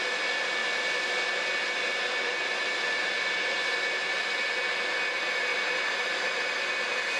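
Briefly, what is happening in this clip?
The twin J79 turbojets of a parked F-4EJ Phantom II idling with a steady high whine over a rushing hiss.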